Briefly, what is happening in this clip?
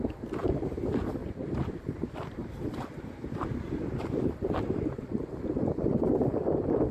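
Wind buffeting the microphone in uneven gusts.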